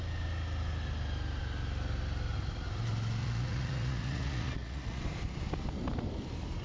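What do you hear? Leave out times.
Ducati Scrambler's L-twin engine running under way, its note rising and falling with the throttle, with wind rushing over the microphone.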